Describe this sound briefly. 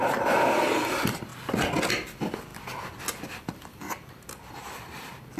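A small cardboard box being opened by hand.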